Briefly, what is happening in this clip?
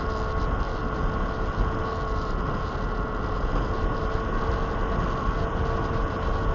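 Electric motor and propeller of a Micro Interceptor RC plane running steadily in flight, a steady whine with a slight waver in pitch, with wind rushing and buffeting over the onboard microphone.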